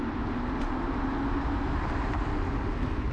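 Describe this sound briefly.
Electric scooter riding along a street: steady wind and road rumble on the handlebar-mounted microphone.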